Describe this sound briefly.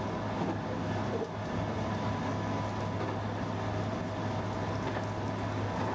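Electric train standing still, its onboard equipment giving a steady low hum with a few faint constant higher tones.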